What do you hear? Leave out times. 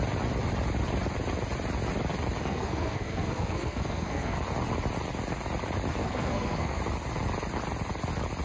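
Morantz M-115 ultrasonic cleaning tank running: a steady, even noise from the water as the ultrasound cavitates it, with dirt and corrosion being lifted off a submerged part.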